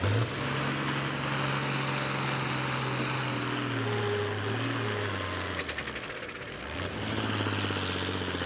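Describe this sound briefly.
Farm pulling tractors' diesel engines at full throttle under load as they drag the weight-transfer sled, first a red International.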